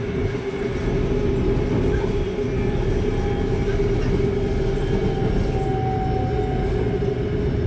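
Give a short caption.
Korail Line 4 electric train with Alstom traction equipment cruising, heard from inside the car.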